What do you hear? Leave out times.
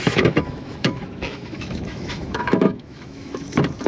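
Handling noise aboard a fishing kayak: scattered knocks and clicks against the hull and gear, with two longer stretches of rustling while a landed bass is dealt with.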